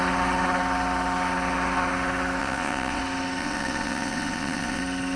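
Roban Superscale AS350 RC helicopter hovering low and settling onto the ground, its motor and rotors giving a steady hum with a clear pitch that slowly gets a little quieter.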